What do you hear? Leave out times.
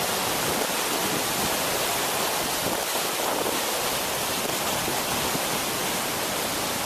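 The Grey Mare's Tail waterfall pouring into its plunge pool, heard close to its foot: a loud, steady, even rush of falling water.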